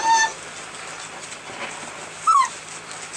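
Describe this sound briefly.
American bulldog puppies whimpering and yelping.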